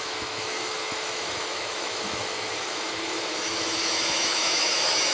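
A steady hiss of background noise that slowly grows louder, with a few faint high tones coming in over the second half.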